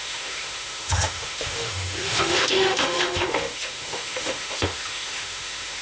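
Kitchen tap running into a stainless steel sink as a pot is rinsed under the stream, water spattering off the metal, with a few clunks of the pot against the sink.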